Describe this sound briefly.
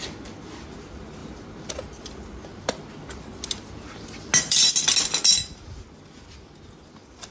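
Steel farrier's tools clinking against a horse's metal shoe and nails as the shoe is worked on: scattered light clicks.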